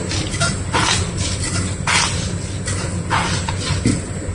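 A handful of faint, scattered clicks and soft scrapes: a metal spoon and sugar granules landing in a dry nonstick frying pan as sugar is spooned in for caramel.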